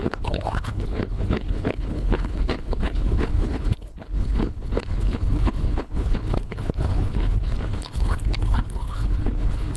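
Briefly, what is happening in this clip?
Crunching and chewing of a lump of dried loess clay, right up against the microphone: dense, crackly crunches that go on throughout.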